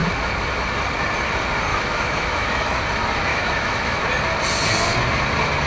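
Semi-truck diesel engine running at low speed as the truck creeps forward, with a short hiss of air brakes about four and a half seconds in.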